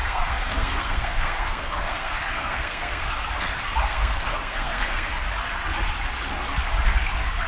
Wladyslawowo, Chlapowski alley
a creak flowing in a tunnel in Chlapowski alley